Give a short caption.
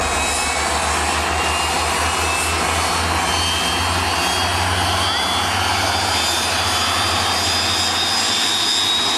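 BAe Hawk Mk 51 jet trainers' turbofan engines running: a steady jet rush with a high whine that climbs slightly in pitch.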